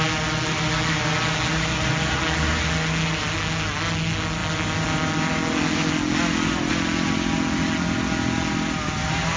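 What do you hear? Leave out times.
DJI Inspire 1 quadcopter's four rotors whining in flight, their pitch shifting as it manoeuvres overhead.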